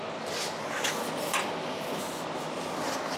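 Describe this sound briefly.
Shop fan running steadily, with scattered clicks and knocks from hands working at a pickup truck's rear fender and its fittings.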